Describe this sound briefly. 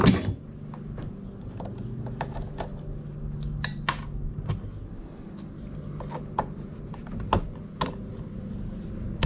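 Irregular metallic clicks, taps and clinks of hand tools and loose parts while a sewing machine is being dismantled.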